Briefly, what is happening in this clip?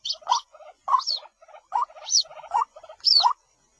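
White-breasted waterhen chicks calling for their parent.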